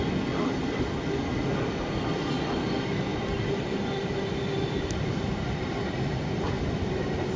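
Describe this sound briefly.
Train running along the track: the steady rumble and rattle of wheels on rails, with a few sharp clicks and faint squealing tones from the running gear.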